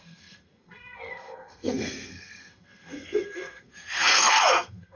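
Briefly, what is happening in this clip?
Shelter cats meowing from their cages.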